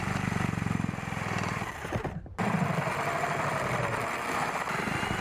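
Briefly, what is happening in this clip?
Skil 4.5-amp corded jigsaw sawing through pine boards, its blade stroking rapidly.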